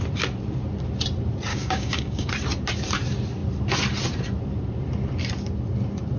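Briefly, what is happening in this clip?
Photocards and album packaging being handled: scattered rustles and sharp clicks.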